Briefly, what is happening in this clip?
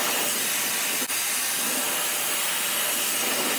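Dyson hair dryer running, a really loud, steady rush of air as it dries wet hair.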